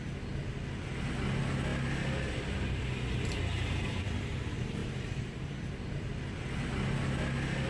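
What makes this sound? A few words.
background noise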